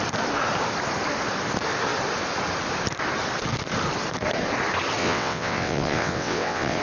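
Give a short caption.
River water sloshing and splashing against a phone in a waterproof pouch held at the water surface, with many short knocks and rubs of water and hands on the pouch.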